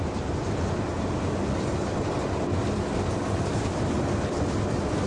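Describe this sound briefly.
Steady running noise inside a locomotive cab.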